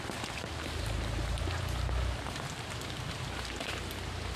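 Light rain falling, with scattered drops ticking and dripping and one sharper tap about three and a half seconds in.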